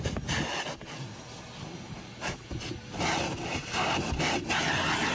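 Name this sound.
vacuum cleaner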